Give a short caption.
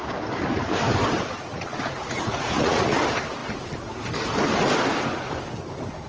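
Small waves breaking and washing up a sandy shore.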